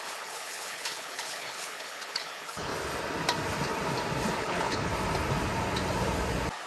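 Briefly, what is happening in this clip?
Roadside street-food stall ambience: a steady background hiss with scattered light clicks and clatter.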